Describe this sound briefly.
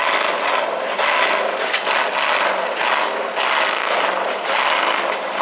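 Rock bouncer buggy's engine running hard at high revs as it climbs a rocky hill, with frequent knocks and clatter as the chassis and tyres bounce on the rocks.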